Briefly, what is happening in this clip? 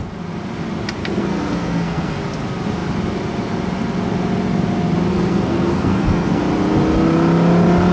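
Audi R8's 5.2-litre V10 engine heard from inside the cabin while driving at moderate revs, which rise and fall several times.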